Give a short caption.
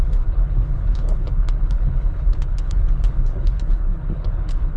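Inside a car creeping downhill in first gear on a wet, hail-strewn mountain road: a steady low rumble of road and engine, with scattered sharp ticks all through.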